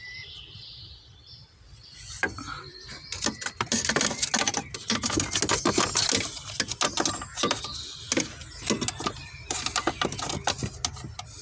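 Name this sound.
plastic parts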